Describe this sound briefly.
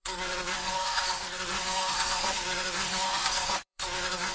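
A fly buzzing in flight: a steady buzz whose pitch wavers slightly.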